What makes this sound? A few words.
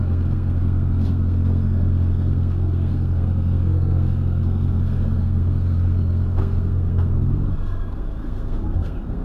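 bus engine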